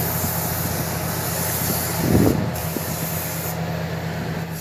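Compressed-air paint spray gun hissing, cutting out briefly twice as the trigger is let go, over a steady motor hum.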